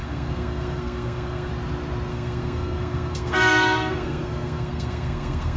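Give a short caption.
Steady low drone of a mining power shovel's machinery, heard from inside its cab as it loads a haul truck.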